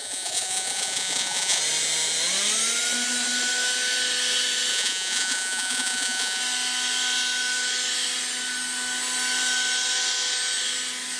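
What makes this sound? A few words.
vacuum cleaner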